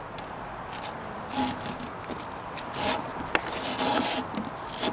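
Nylon strap webbing being threaded and pulled through the hole in an aluminium bowsprit tube: scattered rustles and scrapes, with one sharp click a little past halfway.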